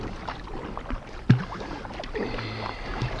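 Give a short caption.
Strokes of a double-bladed kayak paddle on calm river water.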